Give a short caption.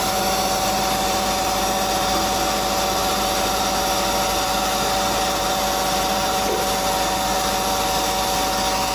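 An electric blower motor running steadily: a constant whine over rushing air.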